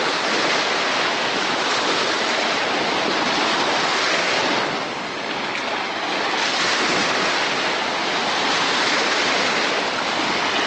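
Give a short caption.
Baltic Sea surf breaking on a beach.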